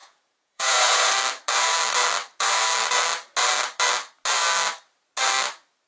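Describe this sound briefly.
Small double-resonant solid-state Tesla coil (DRSSTC) firing, its sparks giving a loud electrical buzz. The buzz cuts in and out in about a dozen short bursts of uneven length as the coil is switched on and off.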